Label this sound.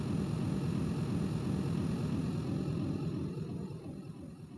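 pink noise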